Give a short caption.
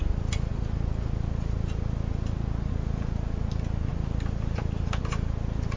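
A steady low hum throughout, with a few faint clicks and taps as small metal laptop parts, the heatsink and fan assembly, are handled and fitted.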